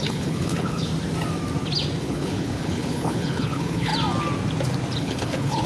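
Scattered short, high chirping and squeaking animal calls, some rising and falling, over a steady low hum; the sound cuts out abruptly near the end.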